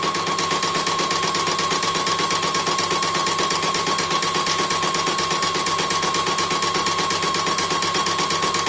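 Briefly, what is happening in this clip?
CNY E900 computerised embroidery machine stitching continuously.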